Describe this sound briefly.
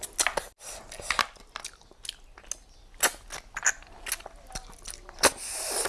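Close-miked eating sounds of snail curry and rice being eaten.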